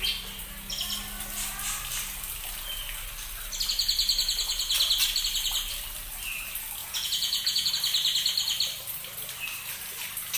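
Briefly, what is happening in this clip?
Juvenile white-rumped shama, a little over two months old, singing in repeated bouts of rapid, high warbling phrases.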